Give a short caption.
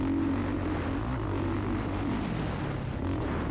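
A vehicle engine being driven hard around a track, its pitch rising and falling again and again, over a steady rushing noise.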